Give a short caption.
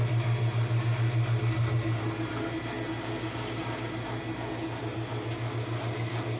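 Kenmore top-loading washing machine running: a steady motor hum with a fine pulsing texture.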